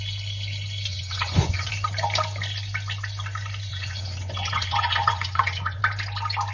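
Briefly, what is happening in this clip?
Water dripping and splashing into a toilet bowl: scattered drops and plops.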